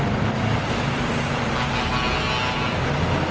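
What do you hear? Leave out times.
Heavy trucks' diesel engines running as the lorries pull out one after another.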